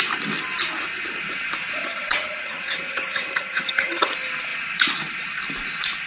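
Close-up chewing of crispy deep-fried cicadas, with sharp crunches about every second.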